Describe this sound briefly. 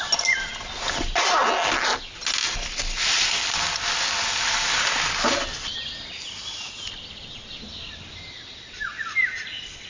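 Handling sounds of art supplies on a table: rustling and scraping with scattered clicks as a cloth roll of paintbrushes is handled and brushes are picked out.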